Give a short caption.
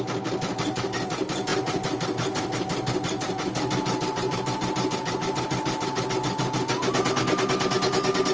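A CNY portable computerized embroidery machine stitching a design, with a rapid, even run of needle strokes. A motor whine over it steps up and down in pitch as the hoop moves. Late on there is a single sharp click.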